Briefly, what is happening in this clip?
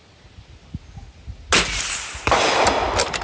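A single shot from an Impact FX M3 PCP air rifle firing a .22 slug.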